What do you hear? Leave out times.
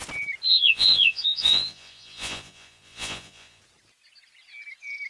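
A leopard cat's lunge through dry leaf litter and a small bird flapping off.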